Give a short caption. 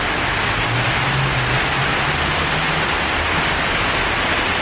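Heavy rain falling steadily, drops splashing into the sheet of water on a paved path and onto forest leaves.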